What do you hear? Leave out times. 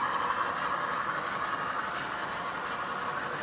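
MTH Premier PRR T-1 O-gauge model steam locomotive and express freight train running on three-rail track.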